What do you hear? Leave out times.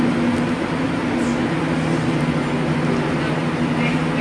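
Steady low mechanical hum over a faint hiss.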